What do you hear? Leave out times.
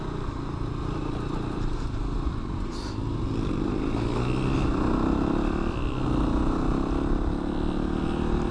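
1998 Kawasaki KLR250's single-cylinder four-stroke engine running under way, its pitch climbing and dropping again and again as the throttle is worked and gears are changed.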